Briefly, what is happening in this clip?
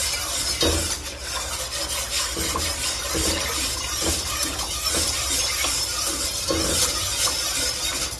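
Wire whisk stirring a thick ketchup-and-chili sauce in a stainless steel pot, the wires scraping and clinking against the pot in quick repeated strokes.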